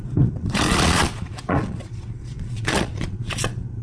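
A tarot deck being shuffled by hand. The cards rustle against each other, with a longer riffle about a second in and a few sharp snaps spaced about a second apart.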